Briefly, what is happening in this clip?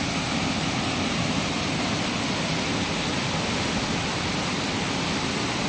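Waterfall cascading over boulders into a pool: a steady, even rush of falling water.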